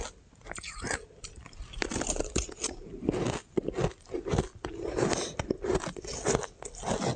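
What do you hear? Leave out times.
Refrozen shaved ice being bitten and chewed close to the microphone: a dense, irregular run of sharp crunches and crackles.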